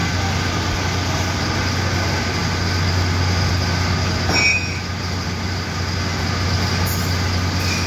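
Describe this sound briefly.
Steady mechanical hum and hiss.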